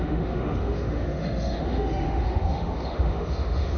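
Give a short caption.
Electric commuter train approaching a station platform from a distance: a steady low rumble with a faint whine rising slightly in pitch.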